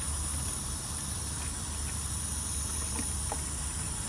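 Water from a garden hose running into a plastic snow-foam bottle as it is topped up, a steady hiss with a low steady rumble underneath.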